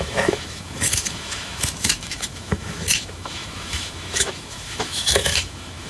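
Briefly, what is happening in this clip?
Scissors cutting fabric: irregular short snips with pauses between them.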